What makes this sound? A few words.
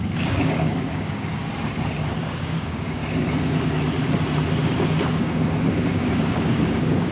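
truck engine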